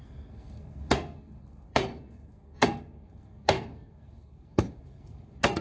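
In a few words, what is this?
mallet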